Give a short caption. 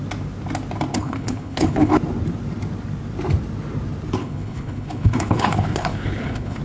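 Scattered light plastic clicks and taps in small irregular groups as the small feet are pressed back onto the plastic underside of a Microsoft IntelliMouse optical mouse and the mouse is handled.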